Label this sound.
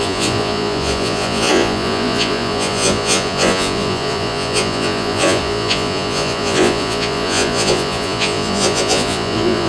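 carving gouge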